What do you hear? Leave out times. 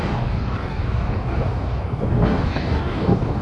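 Airflow buffeting the microphone of a camera carried on a flying paraglider pilot: a steady, rough low rumble.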